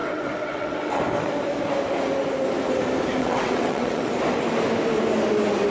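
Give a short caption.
Moscow Metro train of older green 81-717/714 cars running along the platform as it pulls in, its motor whine falling steadily in pitch as the train slows.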